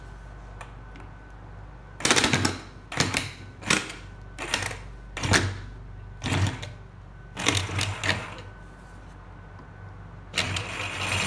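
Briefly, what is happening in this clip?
Corded jigsaw cutting thin hardboard: a string of short bursts of the saw.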